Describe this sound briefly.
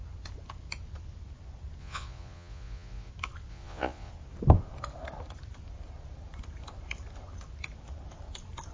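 Scattered sharp clicks and ticks over a low steady rumble.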